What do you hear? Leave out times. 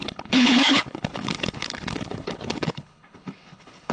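Corded oscillating multi-tool cutting through the old sunroof pane.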